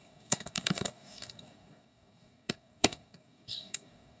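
Computer keyboard keys clicking as text is typed: a quick run of keystrokes about half a second in, then a few single key presses spaced out.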